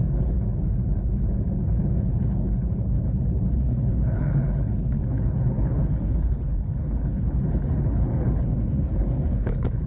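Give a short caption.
Steady low rumble of wind and road noise on the microphone of a camera riding on a moving bicycle, with traffic on the street alongside.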